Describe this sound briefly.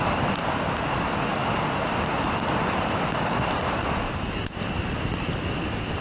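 Steady hiss of rain with a small stick campfire crackling, giving a few sharp pops.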